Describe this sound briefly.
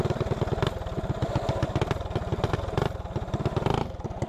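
Mini bike's single-cylinder engine, fitted with a PWK28 flat-slide carburetor, pulling hard on a top-speed run.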